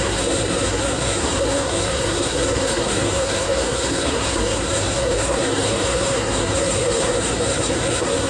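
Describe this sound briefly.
Probatone P12 Series 2 12 kg drum coffee roaster running steadily: a constant machine drone of drum and fans under the dry, rasping rush of coffee beans tumbling in the drum.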